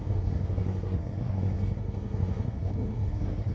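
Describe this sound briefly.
Small engine of a 1/8-scale SOO Line F7A model locomotive running steadily while hauling a ride-on train.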